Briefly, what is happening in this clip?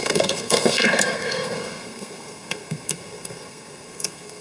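Foam adhesive tape and a paper strip handled on a cutting mat: the tape pulled off its roll and pressed down in layers.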